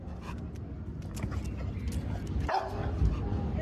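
A dog barking, with one clear bark a little past halfway, over steady outdoor background noise.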